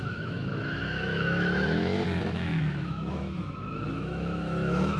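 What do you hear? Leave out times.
Stunt motorcycle's engine revving hard, its pitch rising and falling over and over, with a tyre squealing high above it as the rear wheel slides on asphalt.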